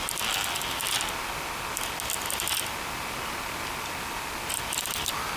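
Baitcasting fishing reel clicking in three short bursts of sharp, quick ticks as a catfish is fought on a bent rod, over a steady faint hiss.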